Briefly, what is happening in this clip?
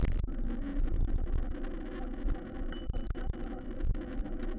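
A vehicle's engine running steadily under a loud, dense rumble.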